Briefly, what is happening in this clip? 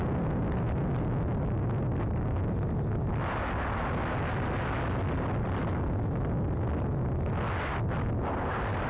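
Heavy wind buffeting on the microphone during a fast ride down a loose gravel trail, with the steady rumble and rattle of tyres over stones.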